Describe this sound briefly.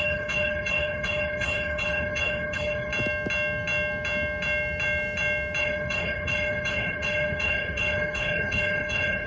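Railway level-crossing warning bell starting suddenly and ringing rapidly and steadily as the crossing activates.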